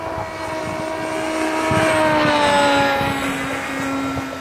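HobbyKing Bixler 2 electric RC model plane making a low pass: the whine of its electric motor and pusher propeller swells to its loudest about two to three seconds in, drops in pitch as the plane goes by, then fades.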